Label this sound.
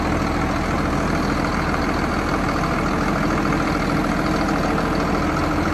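tractor engine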